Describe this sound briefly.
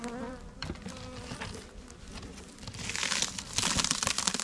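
Honey bees buzzing around an open hive, a wavering hum with scattered clicks and knocks.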